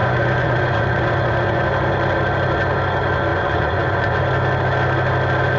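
CFMoto C-Force 520 ATV's single-cylinder four-stroke engine running at a steady cruising speed on asphalt, a loud, even drone that holds constant throughout.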